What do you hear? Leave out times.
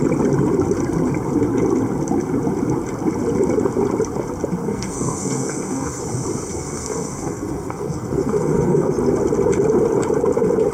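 Scuba regulator breathing underwater: three stretches of exhaled bubbles bubbling and crackling.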